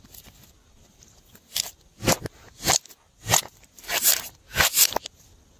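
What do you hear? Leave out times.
Glossy slime being squeezed, stretched and pressed by hand in a glass dish: irregular sticky clicks, pops and crackles in clusters, with a few short pauses.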